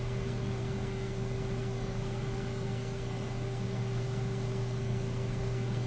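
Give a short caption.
Steady room tone: a low hum and a faint constant tone over an even hiss, with no events.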